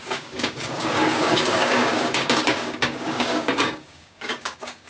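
A large black metal plate sliding and scraping over the frame of a stepper-motor XY table as it is taken off, a rough scrape lasting about four seconds. A few light knocks and clicks follow near the end.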